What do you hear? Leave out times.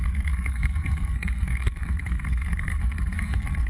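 A mountain bike rolling over a dirt and gravel trail, heard from a camera mounted on the bike: a steady low rumble of wind and tyres, with frequent small clicks and rattles as the bike goes over rough ground.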